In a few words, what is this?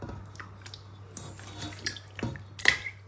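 frying, splashing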